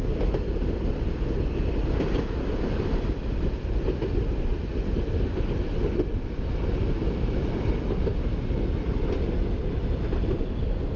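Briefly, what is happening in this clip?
An Inekon T8M-700IT tram running along its rails, heard from outside the car body with a heavy low rumble.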